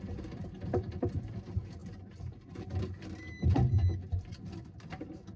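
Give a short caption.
Handling noise from an old metal alarm control panel being dismantled: scattered clicks, knocks and rustles as bundled alarm cables and the circuit board tray are moved against the steel enclosure.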